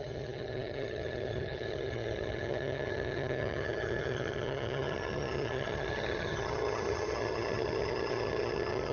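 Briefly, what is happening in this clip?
Engine-sound simulator on a homemade RC tractor, its small speaker playing a tractor engine running steadily.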